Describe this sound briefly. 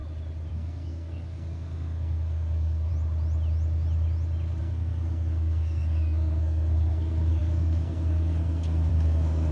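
An Alsthom diesel-electric locomotive hauling a passenger train approaches and runs through the station without stopping.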